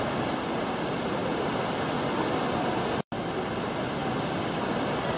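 Heavy rain falling steadily, a dense even hiss, with the sound cutting out for a moment a little past three seconds in.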